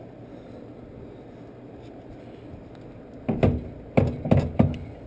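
About four heavy knocks in quick succession, starting a little past halfway, as a front CV axle is forced toward its seat in the transmission. The axle is not going all the way in.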